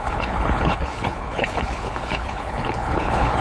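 Chewing food close to a clip-on microphone: a run of small, irregular mouth clicks and smacks at a low level.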